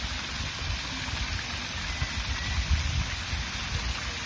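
Steady hiss of falling water, with an uneven low rumble underneath.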